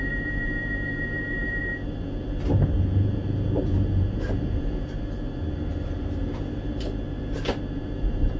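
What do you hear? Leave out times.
Regio 2n (Z 57000) electric train heard from the cab.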